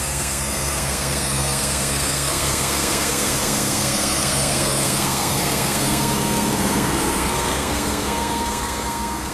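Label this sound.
tractor engine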